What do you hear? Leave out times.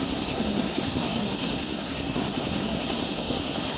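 Sawmill band saw and the stationary engine that drives it, running steadily with a rapid, even pulsing beat while the blade rips mahogany into planks.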